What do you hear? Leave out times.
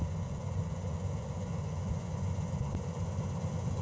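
Kartaar 4000 combine harvester running while harvesting.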